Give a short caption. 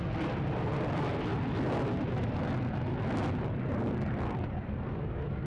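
F-16 fighter jet engine noise as the aircraft manoeuvres overhead, swelling and fading.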